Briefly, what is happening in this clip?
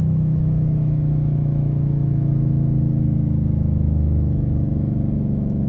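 2022 Dodge Challenger R/T's HEMI V8 running through Dynomax Race Bullet resonators in place of the stock mufflers, with the factory resonators deleted, heard from inside the cabin. It cruises at a steady note.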